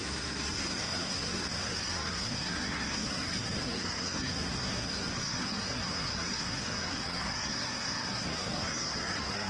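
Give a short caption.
Outdoor ambience in a grove: a steady high-pitched insect drone, with a few short bird calls.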